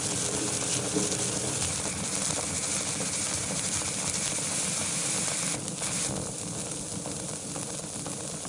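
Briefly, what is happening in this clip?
Steady hiss and crackle of surface noise from an Edison Kinetophone phonograph-cylinder soundtrack, with no voices.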